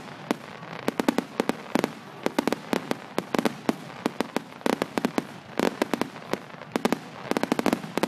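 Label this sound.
fireworks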